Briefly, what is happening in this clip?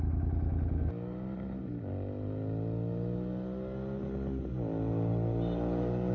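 Royal Enfield Continental GT 650's 648 cc parallel-twin with an AEW 102 exhaust, ridden. The engine note falls and throbs at low revs.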